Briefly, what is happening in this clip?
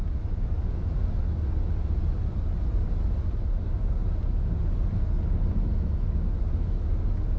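Intercity coach driving at highway speed, heard from inside the cabin: a steady low rumble of engine and road.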